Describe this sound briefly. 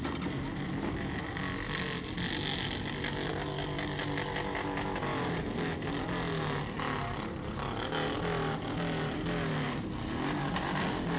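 Motorcycle engines running and revving loudly, a dense steady drone whose pitch shifts up and down.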